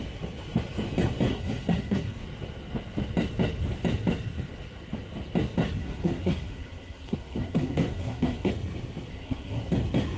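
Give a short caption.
E657 series electric train passing at low speed, its wheels knocking over the rail joints in a steady slow rhythm.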